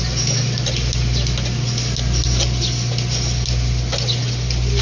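Scattered light clicks and ticks from a hand oil can being worked while oiling a rusty hood lock, at irregular moments over a steady low hum.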